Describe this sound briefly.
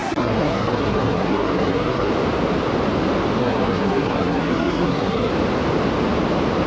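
Barachukki Falls on the Kaveri river in high flow: the loud, steady rush of a large waterfall.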